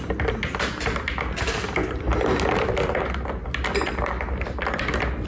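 Ice cubes clinking and rattling against a glass mug as an iced latte is stirred with a straw: a quick, irregular run of light clicks.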